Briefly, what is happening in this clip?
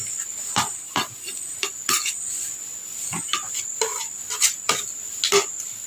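Light, irregular clicks and taps of a plastic plate knocking on the rim of a steel container, with fingers scraping, as grated coconut is pushed off the plate into it.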